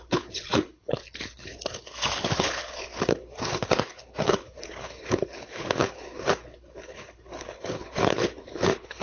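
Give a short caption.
Refrozen powdery ice being bitten and chewed close to a clip-on microphone.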